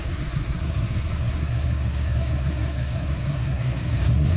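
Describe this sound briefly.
Pickup truck engine with OBX headers, Magnaflow catalytic converters and a true dual exhaust through Super 44 mufflers.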